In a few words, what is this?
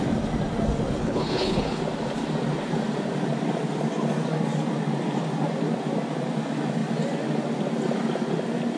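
RC truck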